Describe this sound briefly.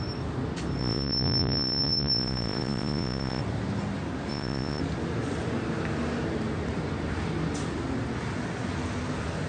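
City road traffic with buses: a steady engine rumble.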